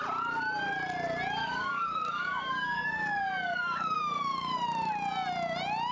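Two emergency-vehicle sirens wailing, their slow rising and falling tones overlapping out of step with each other.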